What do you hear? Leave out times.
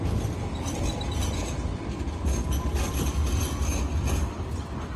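Alstom light rail trams rolling past on street track, with a low rumble of wheels and running gear throughout.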